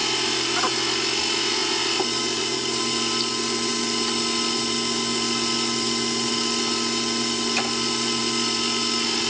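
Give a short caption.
Myford Super 7 metal lathe running steadily as a carbide-insert tool turns a metal part, a constant whine of motor and gears with a few faint ticks of swarf.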